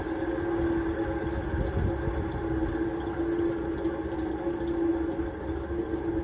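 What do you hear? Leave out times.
Baldor direct-drive fan motor in an AAON unit running its fan wheel, very noisy: a steady hum with a strong droning tone and fine irregular ticking on top, the noise of failing motor bearings.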